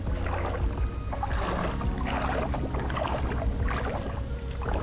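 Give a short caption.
Shallow creek water sloshing and splashing around a wader moving through it, in irregular splashes over a low steady rumble.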